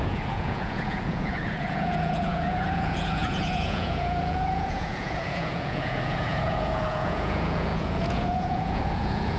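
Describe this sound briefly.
Rental go-kart driven on an indoor track, heard from on board: the motor note rises and falls over and over as the kart speeds up on the straights and slows for corners, over a low rumble.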